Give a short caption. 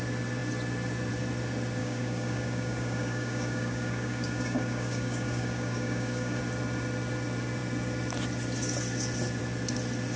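Steady electrical hum of a running reef aquarium's water pumps and powerheads.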